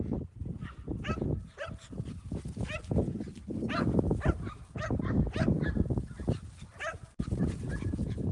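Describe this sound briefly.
Pygmy goats bleating over and over, many short calls overlapping, over a low rumble.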